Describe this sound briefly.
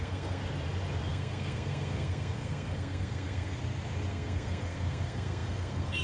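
Road traffic: a steady low rumble of passing engines.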